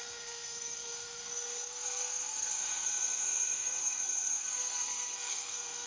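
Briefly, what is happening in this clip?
Router spindle on an MPCNC machine running at speed while its 1/4" end mill cuts a pocket in iroko hardwood, taking a 10 mm deep cut with 1 mm step-over. It makes a steady high whine with several tones that shift slightly in pitch as the cut goes on.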